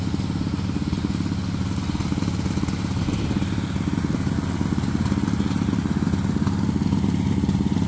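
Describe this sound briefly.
Old Ford tractor's engine running steadily as it pushes snow with a front plow blade.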